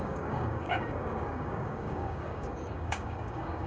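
Steady low rumble of outdoor background noise, with two brief sharp sounds about a second in and about three seconds in.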